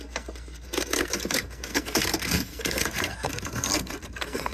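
Air filter element being worked out of a Club Car DS golf cart's plastic air box by hand: irregular scrapes, clicks and knocks of plastic and filter against the housing, over a steady low hum.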